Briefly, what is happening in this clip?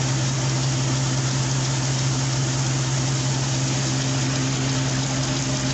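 Massey Ferguson 240 tractor's diesel engine running steadily under load, powering a flour mill through a PTO shaft and belt pulleys.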